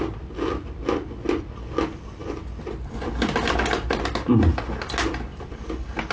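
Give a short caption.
Chewing crunchy wasabi-coated dried green peas close to the microphone.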